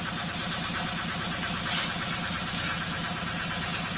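A steady low mechanical hum with a fast, even pulse, like an engine or motor running at idle.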